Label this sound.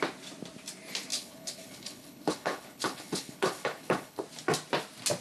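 horse hooves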